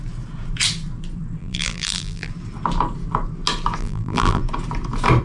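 Screwdriver working the screws of a wall light switch in its metal box: irregular small clicks, scrapes and light knocks of metal on metal.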